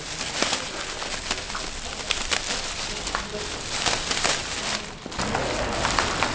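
Clear plastic bag crinkling and rustling as it is pulled off a bundle of flowering branches, then the branches brushing and crackling against a plastic tarp.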